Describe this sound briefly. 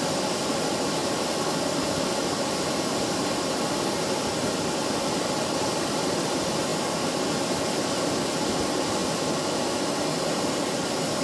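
Airbus A320 jet engines running steadily nearby: a constant rumble with a high, steady whine over it.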